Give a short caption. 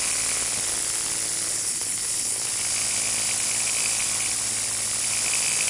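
Car's rotary engine running at a steady cruise with light throttle, a steady hum and hiss.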